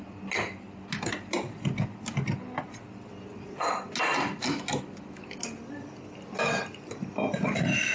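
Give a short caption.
Cups, saucers and utensils clinking and knocking as coffee service is handled: a run of sharp, irregular clinks and knocks.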